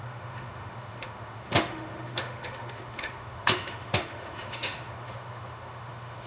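Steel firebox door of a Camp Chef Alpine wood stove being swung shut and latched: several sharp metal clanks, the first with a brief ring, over a steady low hum.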